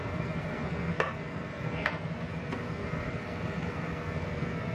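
A steady low hum of background machinery, with a few light clinks about one and two seconds in as pumpkin pieces are set onto a ceramic plate.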